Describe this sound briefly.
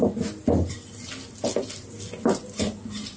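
Hands patting and pressing a stuffed paratha flat on a steel plate: a string of soft, irregular thumps, about a dozen, some louder than others.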